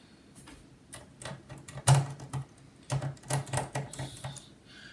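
Hand pressing an HP Pavilion laptop's bottom panel down along its edges, the case clips snapping into place. About ten irregular clicks and light knocks, the loudest about two seconds in.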